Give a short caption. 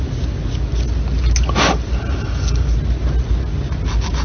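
Sanding stick rubbed quickly back and forth along the edge of a small styrene model part, taking off the slight ridge left where the two mold halves met. The fine scratchy strokes come in two runs.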